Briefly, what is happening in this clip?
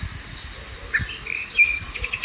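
Wild birds singing and calling.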